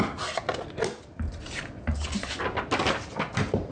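Handling noise of paper-crafting supplies on a desk: a plastic stamp ink pad being handled and a sheet of cardstock being moved, giving scattered light clicks and paper rustles.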